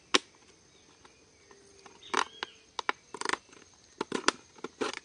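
Knife blade cutting into a thin plastic bottle: irregular sharp clicks and crackles of the plastic, some coming in quick clusters.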